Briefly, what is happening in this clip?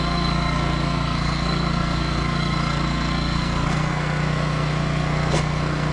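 Small gasoline engine of a 27-ton log splitter running steadily. Its note shifts several times as the splitter works.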